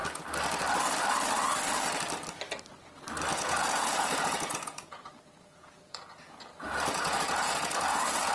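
Sewing machine stitching a seam around a dress neckline, run in three short stretches with brief stops between them.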